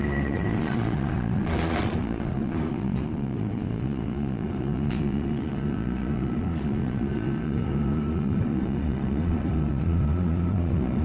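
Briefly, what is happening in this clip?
Inside a SEPTA subway-surface trolley car running in the tunnel: a steady low rumble of motors and wheels on rail.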